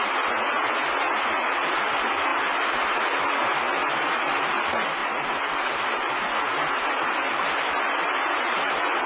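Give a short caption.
W & H tilt-tray sortation conveyor running.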